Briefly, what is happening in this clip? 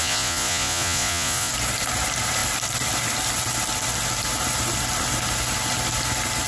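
Sliced onions frying in hot coconut oil: a steady sizzle that slowly quietens.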